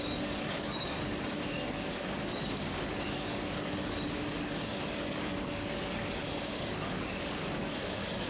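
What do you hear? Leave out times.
Paper cone making machine running: a steady mechanical clatter.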